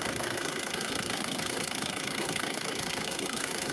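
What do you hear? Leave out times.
Isuzu Bighorn's 4JG2 intercooled turbo-diesel engine idling steadily with the bonnet open.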